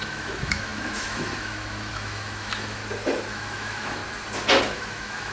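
Steady low room hum with a faint high tone over it, broken by a few soft clicks and one brief, louder rustle about four and a half seconds in.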